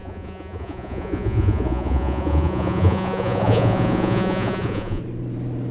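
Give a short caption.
GINAF Dakar rally truck's diesel engine driven hard on a dirt track, the revs climbing and dropping again and again through the gears, with loud rushes of sound as it passes close by several times.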